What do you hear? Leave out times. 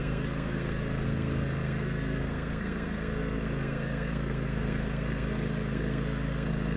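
Toro GrandStand MultiForce stand-on machine's engine running steadily under load, close up, while its front plow blade pushes snow.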